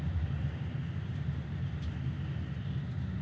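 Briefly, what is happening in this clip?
Keikyu 1000-series electric train running along the track, heard from inside the driver's cab as a steady low rumble of wheels and running gear.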